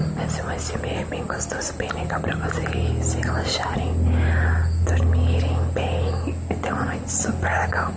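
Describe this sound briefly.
A woman whispering close to the microphone, breathy and without clear words, with many small sharp clicks scattered through it.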